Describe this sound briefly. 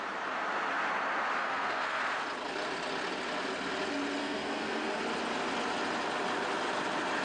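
Heavy tractor-trailer trucks driving past on a highway, one after another. The engine and tyre noise rises and falls as each one passes.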